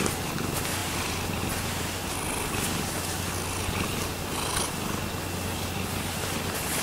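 Domestic cat purring steadily while being stroked.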